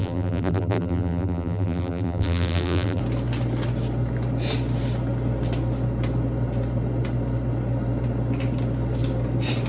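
Countertop air fryer running with a steady low hum, with irregular light clicks and taps scattered throughout.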